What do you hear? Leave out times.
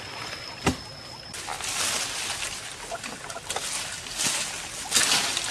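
Leaves and brush rustling and crackling as a man pushes through forest undergrowth with a knife.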